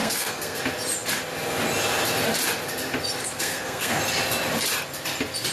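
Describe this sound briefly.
IQ-HSL high-speed Petri dish filling machine and its bulk loader running.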